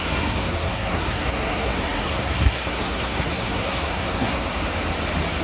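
Small waves lapping against shoreline rocks, with wind rumbling on the microphone and a steady high-pitched buzz above it. A brief low thump comes about two and a half seconds in.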